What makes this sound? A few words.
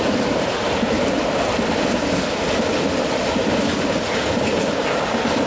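freight train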